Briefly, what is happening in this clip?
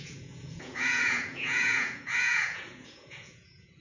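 A crow cawing.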